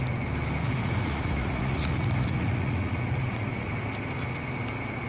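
Folded paper dollar bill being pressed and pushed between fingers: soft crinkles and small clicks of the paper, with a sharper click right at the start, over a steady low hum.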